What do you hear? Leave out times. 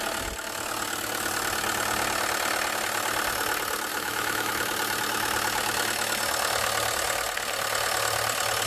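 Cat 262C skid steer's diesel engine running at idle, heard close up through the open rear engine door.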